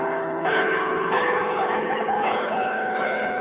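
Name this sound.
bell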